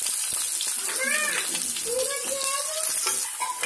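Freshly added sliced onions sizzling in hot oil with whole spices, a steady high hiss, with a spatula starting to stir them through the pan near the end.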